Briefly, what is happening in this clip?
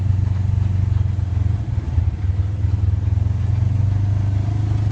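Engine of an off-road side-by-side utility vehicle running steadily under way, a loud low drone heard from on board, its pitch easing and picking up slightly with the throttle.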